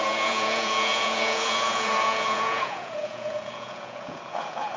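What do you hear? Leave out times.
Handheld leaf blower running at a steady high whine.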